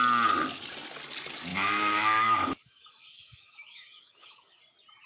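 A cow mooing twice: one long low call at the start and a shorter one about one and a half seconds in. Under the calls is a steady hiss of running water, which cuts off suddenly about two and a half seconds in, leaving faint bird chirps.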